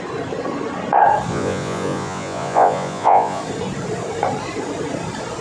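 Four sharp wooden knocks from a wooden rolling pin against a round wooden rolling board (belan and chakla) as luchi dough is rolled out; the loudest come about half a second in and near the middle.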